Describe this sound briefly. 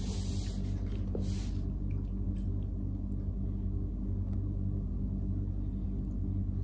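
A steady low hum.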